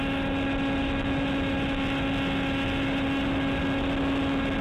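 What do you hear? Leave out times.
Model aircraft's motor and propeller heard from its onboard camera.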